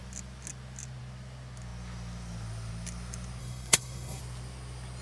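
Small metal clicks as a battery cable and vise grips are worked on a truck battery terminal, with one sharp click about four seconds in, over a steady low engine hum.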